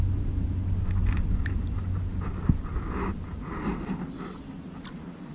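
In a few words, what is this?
water splash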